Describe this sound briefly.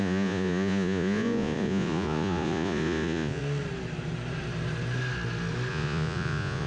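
Freshly rebuilt Ski-Doo Summit 800 two-stroke engine running while the snowmobile is ridden, its pitch rising and falling as the throttle is worked.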